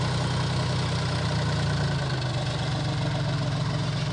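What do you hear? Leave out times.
Diesel engine of a John Deere tractor with a Dabasiya front loader running and revving up in several long swells as the loader lifts and dumps soil, with a couple of short clunks between them.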